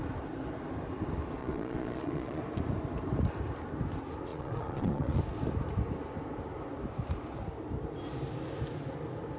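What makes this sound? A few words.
ambient noise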